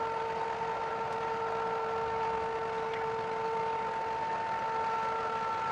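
Truck-mounted knuckle-boom crane running, a steady engine drone with a steady high whine over it as the crane lifts its load.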